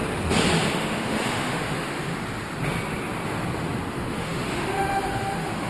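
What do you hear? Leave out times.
Ice hockey play in an arena: skate blades scraping and carving on the ice, with scattered clacks of sticks and puck.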